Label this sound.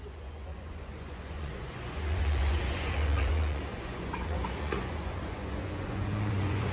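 motor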